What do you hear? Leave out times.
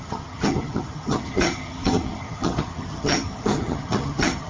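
Wrench working a fitting on a refrigerator's water supply line: a string of irregular sharp metal clicks and clinks.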